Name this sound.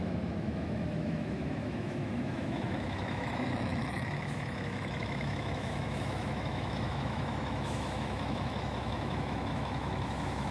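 bus engine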